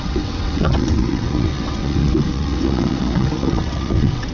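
Low, steady rumble of a boat at sea, with wind and water noise. Two short knocks come about a second in and near the end.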